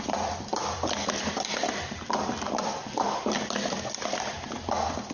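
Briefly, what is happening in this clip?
Plastic speed-stacking cups being stacked into pyramids and swept back down at speed on a stacking mat.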